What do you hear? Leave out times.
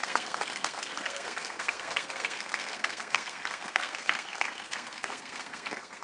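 Audience applauding.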